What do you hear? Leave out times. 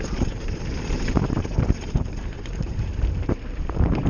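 Wind buffeting the microphone over the running noise of a mountain bike descending a dirt trail: tyres on dirt and a dense, irregular rattle and knocking as the bike goes over bumps.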